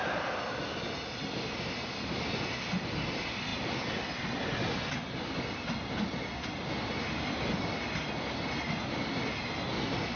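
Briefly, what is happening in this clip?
A freight train passes at speed with a loud, continuous rush of wheels and wagons and a clickety-clack over the rail joints.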